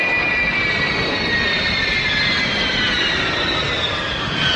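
Ilyushin Il-76 four-engine jet transport on its takeoff run, lifting off at full power. A steady loud jet roar runs under a whine that falls slowly in pitch as the aircraft passes.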